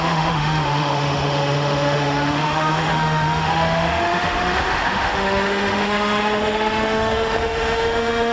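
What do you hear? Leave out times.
Yamaha KT100 two-stroke kart engine with a Y-pipe exhaust, heard onboard at racing speed.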